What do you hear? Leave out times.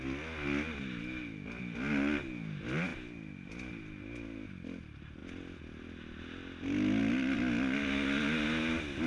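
Kawasaki motocross bike's engine revving up and down over and over as it is ridden round a dirt track, heard from the rider's helmet camera. Wind rumbles on the microphone, with occasional knocks from the bike over bumps.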